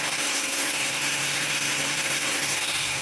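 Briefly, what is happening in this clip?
Makita angle grinder with a carving disc grinding into the dead wood of a Chinese elm: a steady motor whine whose pitch wavers as the disc bites and eases, over a rasping, scraping grind.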